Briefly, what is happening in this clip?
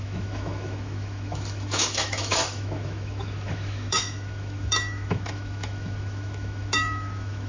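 Metal kitchen tongs clinking against a ceramic bowl and the stainless steel inner pot of an electric pressure cooker while chunks of beef are lifted and dropped in. Scattered clinks, some with a brief metallic ring.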